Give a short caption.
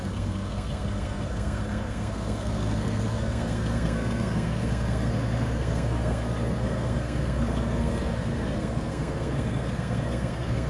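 John Deere 5210 Gear Pro tractor's diesel engine running steadily under load as it drives a straw reaper through the field.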